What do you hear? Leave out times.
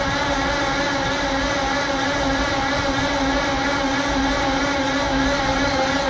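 Class 57 diesel locomotive with its EMD 645 V12 two-stroke engine during a cold start: a steady, slightly wavering mechanical whine.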